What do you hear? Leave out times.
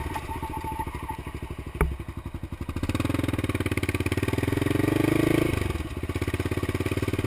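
Honda XR650L single-cylinder four-stroke engine powering a three-wheeler, running under way.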